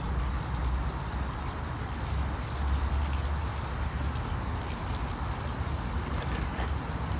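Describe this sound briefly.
Steady outdoor water and air noise with a fluctuating low rumble, like wind on the microphone, as a radio-controlled model tugboat cruises slowly on a pond; no distinct motor whine stands out.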